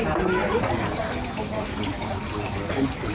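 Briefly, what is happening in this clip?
People talking at an outdoor café table.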